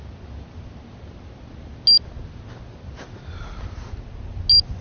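A landed FPV quadcopter's buzzer beeping, a short high beep about every two and a half seconds: about two seconds in and again near the end. Wind rumbles steadily under it, with faint rustling near the end.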